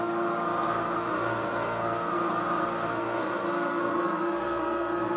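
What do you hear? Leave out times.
A motor running with a steady hum of several fixed tones. Two short knocks break in.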